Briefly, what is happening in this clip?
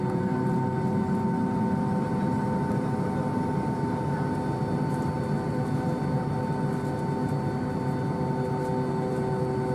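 Boeing 757-200's jet engines heard from inside the cabin while taxiing at low power: a steady whine of several held tones over a low rumble.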